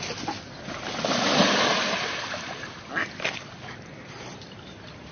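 Ducks splashing into the water and paddling away from the shore. The splashing rises to a loud rush about one and a half seconds in, then dies down, with two short sharp sounds shortly after.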